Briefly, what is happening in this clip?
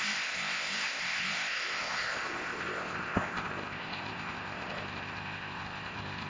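Stihl two-stroke chainsaw cutting.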